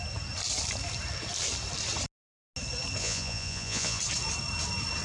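Steady high-pitched insect drone with a few short scratchy noises over it. The sound drops out completely for about half a second near the middle.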